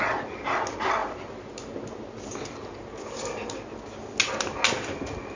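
A dog making a couple of short sounds about half a second and half a second in, then quieter, with a few sharp clicks near four and a half seconds in.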